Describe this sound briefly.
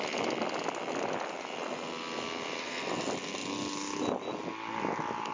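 DLE 40 cc horizontally opposed twin gasoline engine of a large RC aerobatic plane, running at high throttle through stock barrel mufflers with add-on silencers as the plane takes off and climbs away. The note is lower and milder than the high-pitched sound of the plain mufflers.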